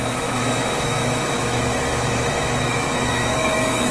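Powered-up Okuma & Howa Millac 511V vertical machining center standing idle with its auxiliary units, such as the spindle oil chiller, running. It makes a steady machine hum with several steady tones and a low throb that swells and fades about once a second.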